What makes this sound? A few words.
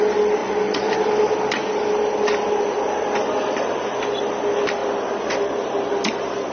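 hoe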